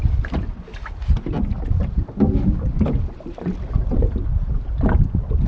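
Wind buffeting the microphone as a steady low rumble, with scattered knocks and clunks in a small aluminum fishing boat as a landing net is handled.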